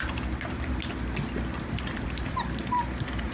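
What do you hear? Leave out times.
Young Alaskan malamute puppies squirming and nuzzling on a blanket: soft rustling and small scattered clicks.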